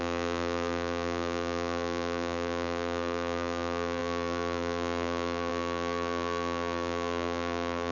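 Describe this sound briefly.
Norwood LumberPro HD36 portable bandsaw mill running steadily as its blade cuts through a squared log.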